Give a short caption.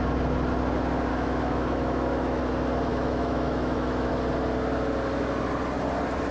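Electric posho mill grinding maize into flour: a loud, steady roar of the motor and grinding mill with a constant hum.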